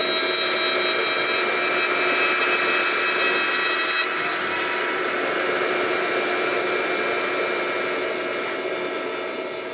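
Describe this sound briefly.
CNC router spindle whining with several high steady tones while its bit cuts across a wooden board, the cut making a rough rushing noise.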